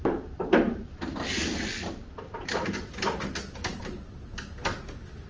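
Heavy boxes being pushed across a pickup truck bed: a scrape as they slide and a series of knocks and thumps, the loudest thump near the end.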